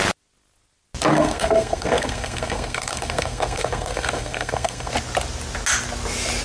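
A short burst of TV static hiss that cuts off abruptly, then, after a moment of dead silence, the noise of an old videotape recording: a steady low hum with scattered clicks and crackles, opening with a loud knock.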